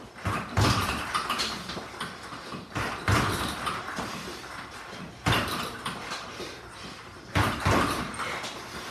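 Gloved punches smacking a double-end bag in four flurries a couple of seconds apart, some as quick double hits, each impact trailing off briefly.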